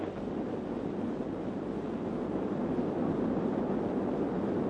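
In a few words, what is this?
explosion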